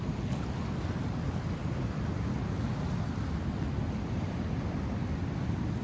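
Steady rushing outdoor noise of wind buffeting the microphone, mixed with the wash of river water along the shore.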